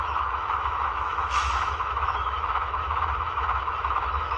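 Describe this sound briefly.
Model locomotive's sound decoder playing a steady locomotive running sound with a low hum.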